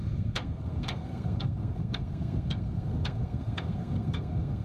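Wind rumbling on the microphone over the boat's engine running under way, with a sharp tick repeating evenly about twice a second.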